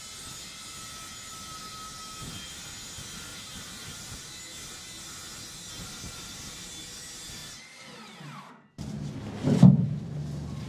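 Circular saw cutting a fiberglass panel, running with a steady high whine, then spinning down about seven and a half seconds in. Near the end there is a loud thump.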